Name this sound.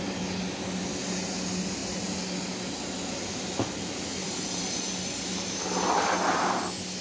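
machine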